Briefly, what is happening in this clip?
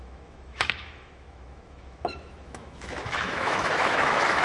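Snooker shot.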